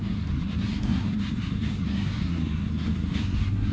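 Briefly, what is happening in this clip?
Four-wheeler (ATV) engines running as the machines are ridden over a rough, rocky trail.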